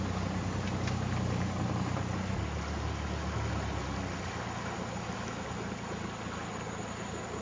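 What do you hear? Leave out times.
Small river boat's motor running steadily with a high whine as the boat travels, its note shifting a couple of times.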